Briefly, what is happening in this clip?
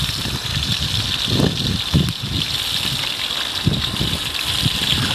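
Shallow pond water sloshing and splashing around a person's legs and hands as she wades in and reaches into the water. A steady high-pitched hiss runs underneath.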